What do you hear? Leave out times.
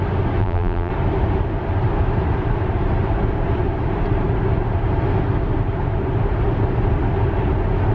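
Steady road and tyre noise inside a Tesla Model X cabin at highway speed, about 68 mph. There is no engine note, only an even, low noise.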